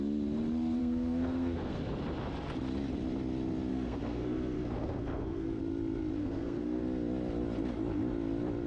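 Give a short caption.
Bicycle ridden up a steep, stony track: wind rumbling on the microphone, tyres and frame rattling over rocks with a few sharper knocks, and a steady humming drone that wavers in pitch.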